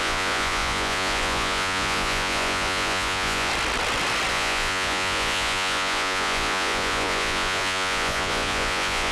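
Helicopter rotor and turbine noise heard loud and steady inside the cabin with the side door open during a hoist operation, with a rush of air across the open doorway.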